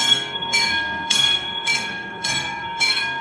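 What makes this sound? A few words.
crossing bell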